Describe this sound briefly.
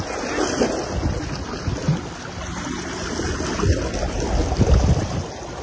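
Wind buffeting the microphone in irregular low gusts, over the wash of sea surf.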